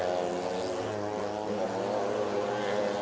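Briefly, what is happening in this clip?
Engines of a motorcycle and a car riding around the wooden wall of a well of death, running steadily at speed with their pitch wavering up and down as they circle.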